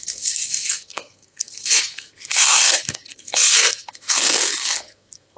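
Paper wrapper of a Cornetto double-chocolate ice-cream cone being torn and peeled off in a series of sharp rips, about five in all.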